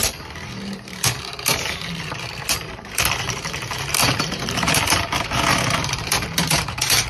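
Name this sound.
spinning tops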